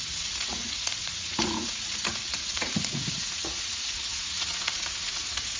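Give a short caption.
Sliced onions and bell peppers frying in a skillet in bacon fat: a steady sizzling hiss with scattered small crackles.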